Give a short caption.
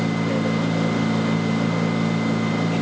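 Tender boat's engine running steadily under way, a constant low hum with a thin high whine, over the rush of water and wind.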